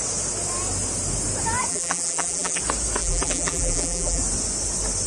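Steady high-pitched insect chorus, with a few brief chirps and clicks about one and a half to three and a half seconds in.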